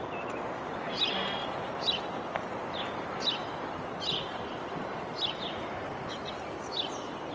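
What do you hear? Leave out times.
Small birds chirping in repeated short, high calls over a steady outdoor background noise.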